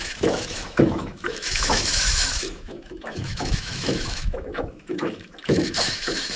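Wind buffeting the microphone over choppy lake water, with gusts of hiss and splashing twice, and light knocks and rattles from the rod and a spinning reel being handled.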